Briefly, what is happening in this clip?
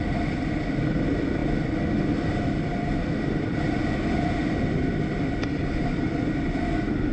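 The engine of a small off-road vehicle running at a fairly steady speed while being ridden, with a dense low rumble underneath.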